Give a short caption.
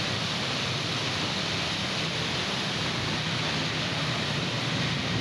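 Steady rain on a wet street, with cars and motorbikes passing and their tyres hissing through the water on the road.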